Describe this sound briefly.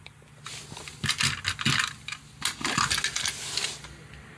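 Plastic toy streetcar cars, models of Hiroshima's 5100-series tram, clicking and knocking as they are handled and fitted together, with scattered taps.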